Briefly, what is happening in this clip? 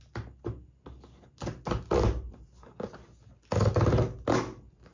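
Cardboard mailer box being handled and opened by hand.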